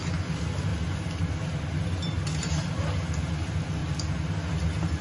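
Metal spatula scraping and clinking against a wok as crayfish are stir-fried, with a few sharp clinks, over a steady low hum.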